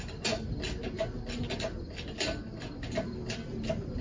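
Engine hoist being worked to lift an engine: irregular metallic clicks and ticks, about one or two a second, a few louder than the rest.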